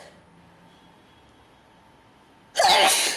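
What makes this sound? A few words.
sneeze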